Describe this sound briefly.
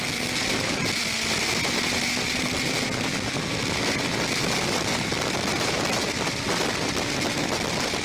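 Onboard sound of a Yamaha R1's inline-four engine at part throttle on track, its note rising and falling through gear changes.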